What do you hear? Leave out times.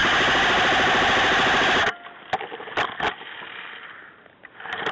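Airsoft rifle firing two long full-auto bursts.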